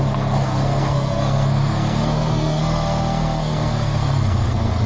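Polaris RZR 900 side-by-side's twin-cylinder engine running steadily as it drives a dirt trail, heard from inside the cab. Its note drops to a lower pitch about four and a half seconds in.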